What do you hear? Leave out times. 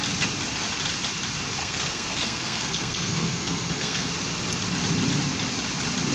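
Steady rain falling.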